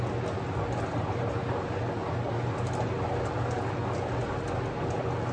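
A canvas spinning fast on a paint spinner: a steady low whirring rumble with scattered faint ticks throughout.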